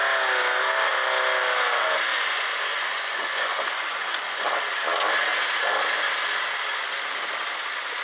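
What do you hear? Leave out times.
Steady in-cabin noise of a rally car with its engine running at low revs, with a faint constant tone.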